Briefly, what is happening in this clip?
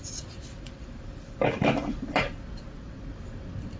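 Small scissors snipping yarn.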